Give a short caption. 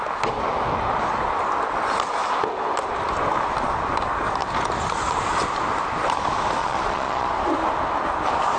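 Ice hockey play on an arena rink.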